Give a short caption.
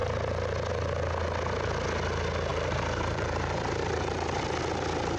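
Rescue helicopter approaching to land, its rotor and turbine noise growing gradually louder as it comes overhead, over a steady low rotor hum.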